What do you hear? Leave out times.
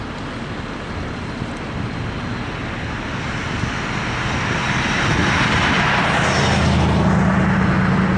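Road vehicles passing close by.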